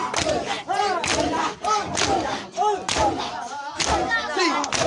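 A crowd of men doing matam, striking their chests with their hands in unison about once a second, with loud shouted chanting from many voices between the strikes.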